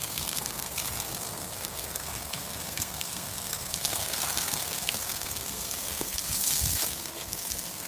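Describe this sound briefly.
Garden hose spray splashing onto wet paving stones and a St. Bernard puppy.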